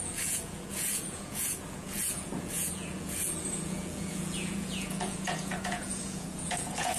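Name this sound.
safety razor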